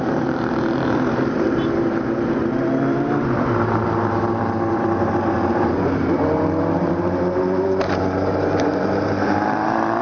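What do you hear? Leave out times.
Kawasaki Z750's inline-four motorcycle engine under way, its pitch climbing as it accelerates and dropping back at each gear change.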